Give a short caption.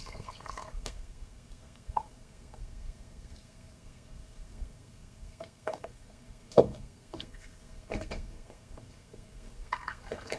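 Orange juice poured from a small jigger into a glass over ice in several short pours, with small clinks of glass and ice.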